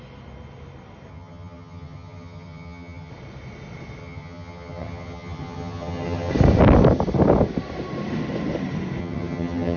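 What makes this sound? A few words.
electric train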